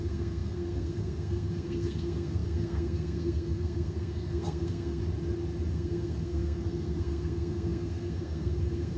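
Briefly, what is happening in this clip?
Steady rumble of a laboratory fume hood's ventilation, with a constant hum running through it. A few faint light clicks come and go over it.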